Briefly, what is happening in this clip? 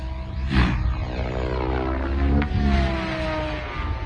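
Electric SAB Goblin 700 RC helicopter in 3D flight, its Pyro 800 motor and gear whine and rotor blade whoosh. The pitch bends up and down as it flies toward and away.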